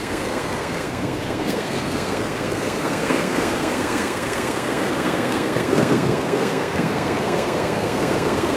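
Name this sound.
surf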